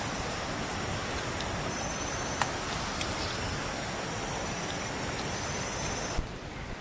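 Night insect chorus of crickets and other insects: a steady high-pitched hiss, with a thin high call held for under a second twice. It cuts off abruptly about two-thirds of the way through, leaving a few faint knocks.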